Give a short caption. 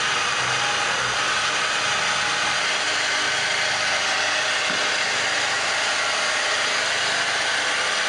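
Wood-turning lathe running steadily, with a hand tool held against the spinning wood.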